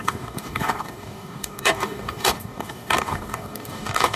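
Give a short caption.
Metal clinks and knocks of a frying pan and the camp-stove gear packed inside it being handled and unpacked.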